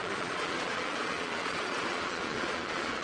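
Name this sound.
model train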